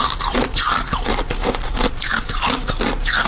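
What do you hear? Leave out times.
Ice being bitten and chewed close to the microphone: continuous crunching and crackling with no pause.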